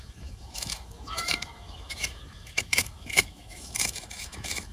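Scattered light scrapes and clicks of a stick digging and poking through gravelly soil around a ginseng root.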